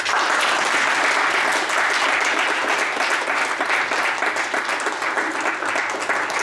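Audience applauding: dense clapping that starts suddenly and eases off slightly toward the end.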